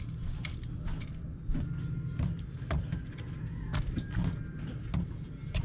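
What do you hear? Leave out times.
Irregular knocks and clicks of cut fish pieces being laid into a metal cooking pot and the pot being handled.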